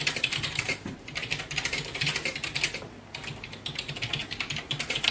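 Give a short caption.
A kitten grooming at close range.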